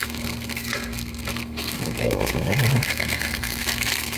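Clear plastic bag rustling and crinkling in the hands, with a few small clicks, as bagged amber lens covers are handled.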